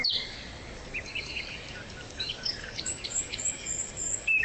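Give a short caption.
Songbirds singing.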